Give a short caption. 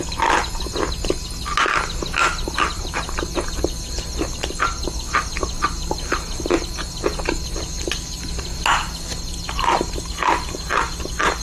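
Dry chalk being bitten and chewed close to the microphone. A few soft crunches come early.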